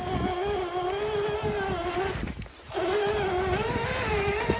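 1/10-scale electric RC crawler driving through snow: a steady electric motor and gear whine that wavers slightly in pitch, cuts out briefly in the middle as the throttle is let off, then comes back, with crunching of snow underneath.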